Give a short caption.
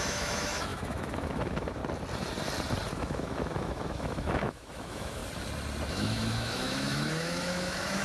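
Turbocharged engine of a Honda AquaTrax R-12X jet ski running and being revved, its pitch climbing several times and dropping back.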